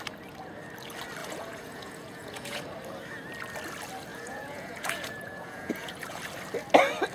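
Wooden rowing boat under oars: light water sounds with scattered oar knocks and creaks. A quick cluster of sharp knocks near the end is the loudest sound.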